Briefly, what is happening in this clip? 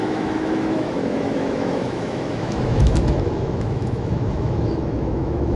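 2014 Lexus IS350 F-Sport's V6 engine heard from inside the cabin at speed on a race track.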